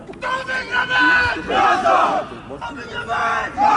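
A football team in a pre-match huddle shouting together in unison: a few loud, drawn-out group cries, the first held steady, the later ones rising and falling.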